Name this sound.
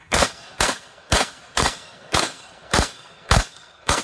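pistol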